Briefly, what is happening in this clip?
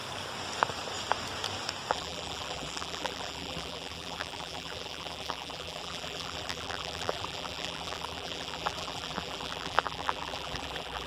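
Steady rain falling, a constant hiss with occasional sharper ticks of single drops landing close by.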